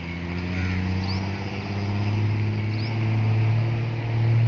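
Murrah water buffalo giving one long, low moo that grows louder and stops abruptly near the end. Small birds chirp briefly every second or so in the background.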